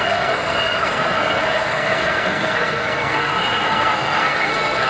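Model freight train running steadily: the DCC sound decoder's Class 66 diesel engine sound mixed with the rolling noise of the covered steel-coil wagons on the track.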